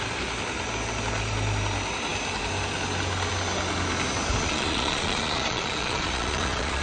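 Xiaomi robot vacuum running with its top cover off, test-running after a repair to its motor control circuit: a steady whir of its motors. A lower hum beneath it drops away about two seconds in, returns, and there is a small knock about four and a half seconds in.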